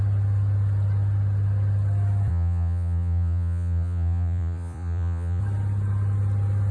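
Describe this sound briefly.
Motorboat engine running with a steady low drone, over the wash of water along the hull.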